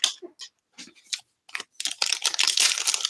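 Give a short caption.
A plastic Mosaic baseball card pack wrapper being torn open and crinkled by hand.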